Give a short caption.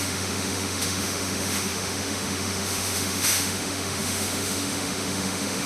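Clear plastic wrapping crinkling a few times as it is pulled off.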